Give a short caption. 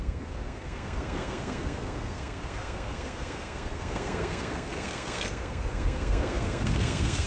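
Wind rumbling on the microphone over waves and spray.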